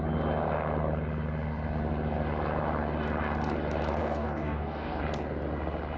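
Helicopter in flight overhead, a steady low rotor and engine sound.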